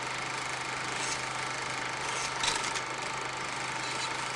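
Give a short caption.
Old film projector running.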